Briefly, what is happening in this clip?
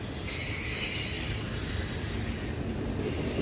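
Loaded autorack freight cars rolling past: a steady rumble of steel wheels on the rails.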